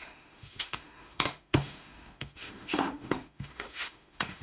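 A bone folder is drawn firmly along the scored fold lines of white cardstock, forwards and backwards, to sharpen the creases. The paper rubs and swishes, with several sharp taps on the cutting mat.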